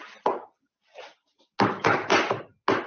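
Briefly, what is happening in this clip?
Knife chopping raw meat on a wooden cutting board: a few scattered knocks.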